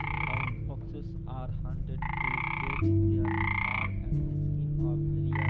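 Frogs croaking: four loud, buzzy calls, each under a second long, spaced a second or two apart, over a steady low hum.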